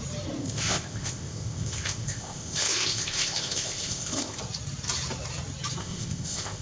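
A single sharp crack about two and a half seconds in, from PCP air-rifle shooting at steel knockdown targets, with a few fainter clicks over a low steady hum.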